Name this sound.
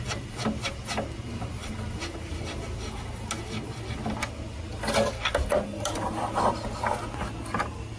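handling noise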